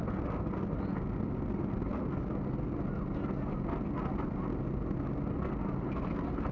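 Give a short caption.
Steady low engine and running rumble heard from inside a slowly moving vehicle, with a constant hum and no breaks.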